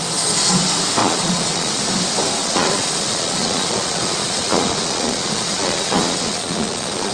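Steam-hauled train of Royal Mail coaches rolling past, its wheels knocking over rail joints a few times, one to two seconds apart, over a steady hiss of escaping steam.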